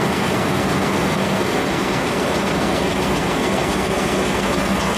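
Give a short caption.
JR Kyushu DE10 diesel-hydraulic locomotive and its V12 diesel engine approaching and passing close by at low speed.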